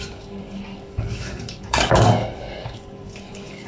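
A kitchen knife knocks against a wooden cutting board about two seconds in, with quieter handling and scraping noises as the skin is cut and pulled off a raw chicken leg.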